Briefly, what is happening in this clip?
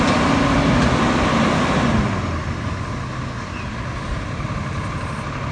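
Peterbilt 337 garbage truck with a Wayne Fury rear-loader body standing and running at raised engine speed, a steady drone from the engine and hydraulics.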